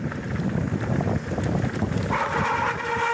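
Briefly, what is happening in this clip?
Mountain bike rear freehub buzzing in stretches as the bike coasts downhill, a steady high buzz that stops and starts, over the rumble of tyres on a dusty dirt trail and wind on the microphone.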